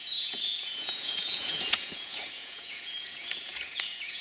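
Raindrops dripping onto a car roof: scattered sharp, tinny ticks at irregular intervals, over faint distant birdsong.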